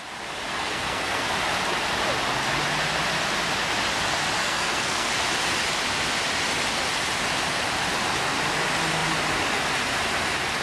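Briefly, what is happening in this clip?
Steady rush of flowing water, a constant even noise like a waterfall.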